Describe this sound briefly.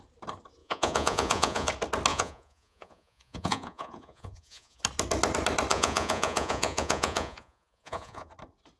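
Metalwork on a Citroën 2CV's steel body.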